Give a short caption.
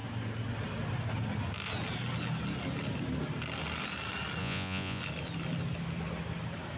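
Handheld electric drill running with a small bit boring into a carved wooden slingshot frame. It runs steadily.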